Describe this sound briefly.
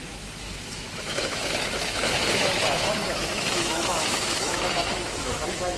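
Ski edges scraping and carving on hard-packed snow as a giant slalom racer turns through the gates.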